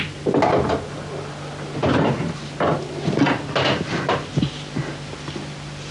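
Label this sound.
pool balls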